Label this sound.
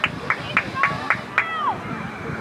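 claps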